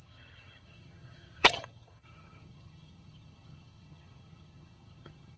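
A single sharp strike of a steel hatchet into wood about one and a half seconds in, splitting kindling, over a steady low background rumble.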